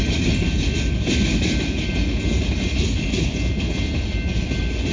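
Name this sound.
train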